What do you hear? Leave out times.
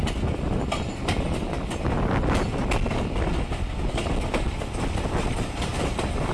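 Pakistan Railways passenger coaches rolling along the track, wheels clattering steadily over the rails with a constant rush of noise, heard at an open carriage window.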